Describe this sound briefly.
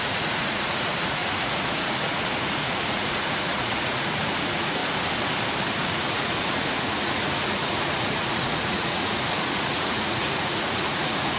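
Loud, steady rush of a small waterfall and rapids: white water tumbling over rocks and spilling over a low weir.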